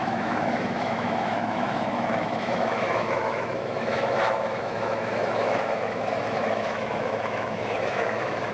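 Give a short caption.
Sikorsky S-61N search-and-rescue helicopter flying past, its rotors and twin turboshaft engines running steadily.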